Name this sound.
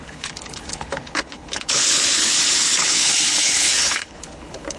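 power drill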